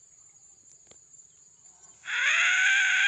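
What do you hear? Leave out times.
A red junglefowl decoy rooster crowing.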